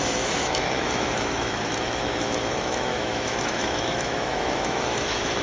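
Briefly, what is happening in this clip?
Steady engine drone, most likely a tour boat's motor running.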